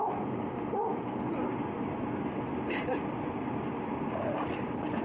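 Dog giving a few short yips and barks while tugging at a rubber tyre, over a steady background hiss.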